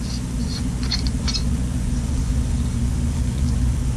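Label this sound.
motor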